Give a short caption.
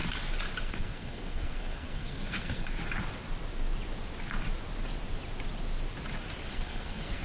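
Red deer stag rubbing its antlers against a sapling, with irregular knocks, clicks and scrapes of antler on wood. Short runs of high, repeated bird notes come now and then in the background.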